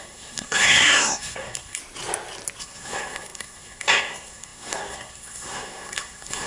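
A Siamese cat gives one long meow about half a second in, the loudest sound here. After it come softer short smacks and clicks as the cats lick and eat wet food off a spoon.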